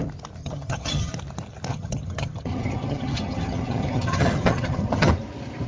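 A hand squishing and stirring thick, wet green chutney in a plastic bowl: a run of small wet clicks and squelches. Then comes a few knocks and clatters of a large steel container of jalebi being handled at the counter.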